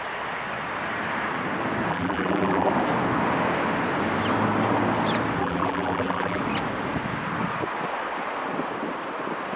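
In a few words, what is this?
sparrow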